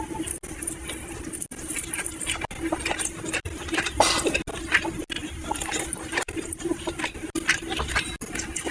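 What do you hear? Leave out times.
Close-miked wet eating sounds: fingers squelching rice and chicken curry together on a plate, with chewing and lip-smacking, a quick irregular run of small clicks and crackles over a faint steady hum.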